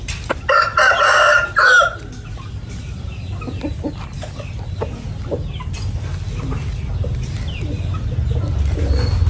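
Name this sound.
rooster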